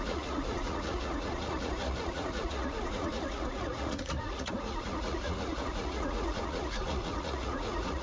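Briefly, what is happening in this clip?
OMC 3.0-litre four-cylinder marine engine being cranked by its starter on a shot of starting fluid, firing and sputtering rather than settling into a steady run. Water in the carburetor bowl keeps it from running on its own fuel.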